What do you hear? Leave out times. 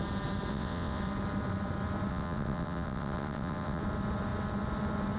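DJI Phantom 1 quadcopter's motors and propellers whining steadily, heard from a camera mounted on the aircraft.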